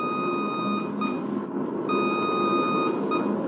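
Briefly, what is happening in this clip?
Low-frequency radio range signal in a pilot's headset, dramatised: a steady beeping tone keyed in a repeating long-short pattern, dash-dot.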